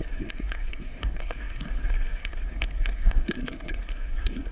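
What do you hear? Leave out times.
Underwater sound heard through a camera's waterproof housing: a steady low rumble of moving water with scattered faint clicks and crackles and a faint steady high whine. A few dull knocks stand out.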